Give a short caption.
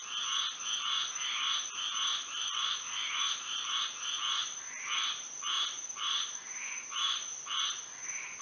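A chorus of many frogs calling, their short calls repeating rapidly and overlapping, with a steady high-pitched tone running underneath.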